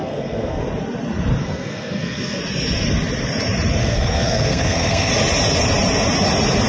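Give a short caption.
Dassault Rafale fighter's twin turbofan jet engines growing louder as it comes in low over the runway to land.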